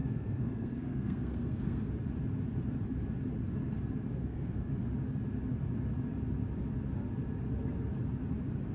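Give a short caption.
Airliner cabin noise on approach: a steady low rumble of the engines and the airflow over the fuselage, heard from inside the cabin.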